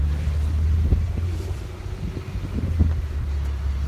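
A low, steady rumble with a few faint knocks in it.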